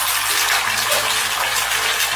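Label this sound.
frying egg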